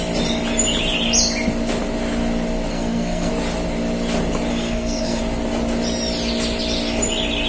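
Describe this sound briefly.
Small birds chirping in short, scattered calls over a steady low hum.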